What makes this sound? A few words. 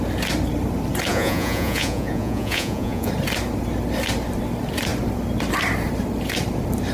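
breathing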